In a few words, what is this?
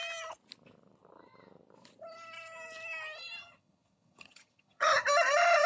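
cat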